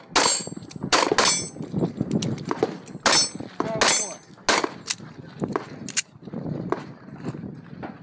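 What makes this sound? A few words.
pistol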